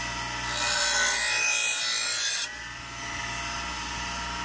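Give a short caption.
Bench grinder running with a steady hum while a steel mower blade is pressed against the grinding wheel to sharpen its edge.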